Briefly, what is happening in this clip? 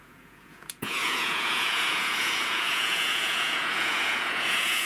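Bosch Sensixx AdvancedSteam iron releasing steam onto a knitted garment with a steady hiss.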